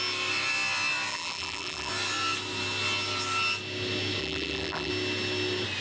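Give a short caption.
Table saw ripping a long taper along a softwood board fed on a taper jig: a steady motor and blade whine over the noise of the blade cutting wood.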